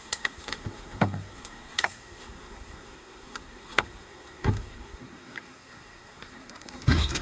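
Scattered clicks and knocks of dishes and utensils being handled during a meal, with a louder clatter near the end, over the steady rush of a mountain stream.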